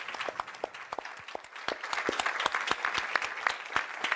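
A small group applauding: many irregular hand claps.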